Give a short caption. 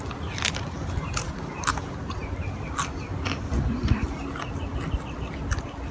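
A person chewing a mouthful of soft deep-fried potato pastry, with small wet mouth clicks and smacks scattered through, over a low rumble of wind on the microphone.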